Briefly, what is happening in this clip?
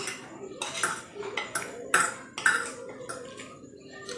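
Metal spoon and fork clinking and scraping against ceramic plates during a meal, with mouth sounds of chewing. There are many separate sharp clinks.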